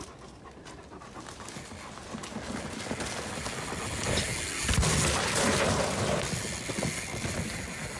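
Enduro mountain bike rolling past on a dirt trail: the tyre noise builds to a peak about halfway through, with a couple of sharp knocks, then fades as the bike moves away. A dog pants close by.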